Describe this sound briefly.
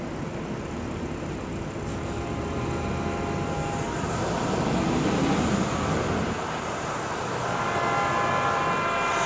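Horn of an approaching Tri-Rail commuter train sounding the grade-crossing signal.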